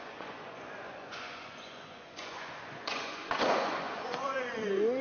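A skateboard strikes a concrete floor sharply two or three times in quick succession about two-thirds of the way in, over background chatter in a large hall. A voice then calls out in a drawn-out shout.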